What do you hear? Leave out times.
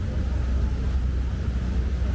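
Steady low rumble of a lake passenger boat under way, its engine running at an even pace.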